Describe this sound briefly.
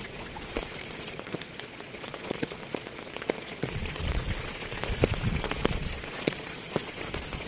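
Steady rain hissing, with single drops ticking sharply on a hard surface.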